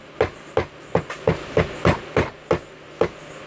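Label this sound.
chisel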